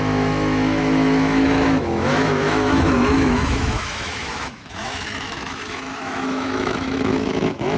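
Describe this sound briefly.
Lifted pickup truck's engine doing a burnout with the tyres spinning.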